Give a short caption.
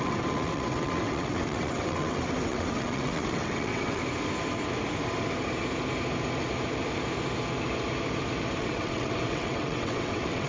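Steady, loud din of running machinery in a ship's engine room, a dense even noise with a few steady hum tones running through it.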